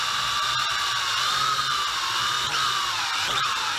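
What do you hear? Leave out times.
MJX X101 quadcopter's motors and propellers whining, recorded close by the camera mounted on the drone. The whine holds steady.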